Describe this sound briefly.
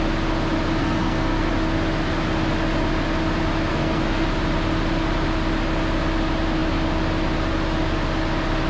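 Freshly rebuilt diesel engine idling steadily while it warms up, heard from inside the cab, with a steady hum throughout.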